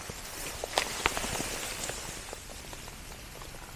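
Near quiet, with a few faint, soft clicks and knocks about a second in over a low, even background hush.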